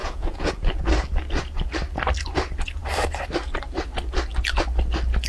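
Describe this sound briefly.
Close-miked eating: crunching and chewing of small bear-shaped biscuits soaked in milk, with a few louder slurps of milk from a spoon.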